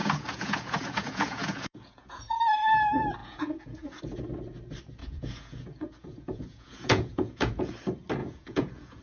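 A cat's single drawn-out meow, then a run of knocks and taps from a plastic cat flap as a dog pushes its head through it.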